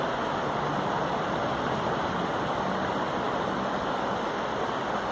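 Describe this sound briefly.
Shallow river water running steadily over a flat rock bed, an even rushing with no breaks.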